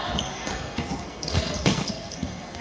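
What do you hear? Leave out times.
Basketballs bouncing on a hardwood gym floor during a game, with a chatter of voices echoing around the hall.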